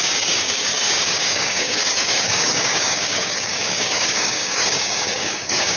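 Paper tissue rustling as it is wiped over a face and then crumpled and handled, a steady hiss with a few louder swells.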